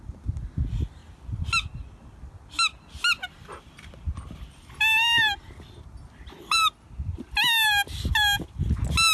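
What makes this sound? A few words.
squeaky toy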